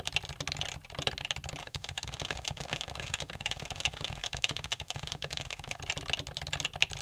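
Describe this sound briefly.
Fast touch typing on a Happy Hacking Keyboard Professional 2 with Topre 45 g rubber-dome switches in its stock case and keycaps, set on a towel that isolates it from the desk.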